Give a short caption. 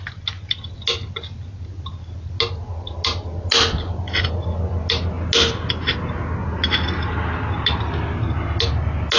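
A hammer striking metal at the flywheel of a Peugeot 504 diesel engine.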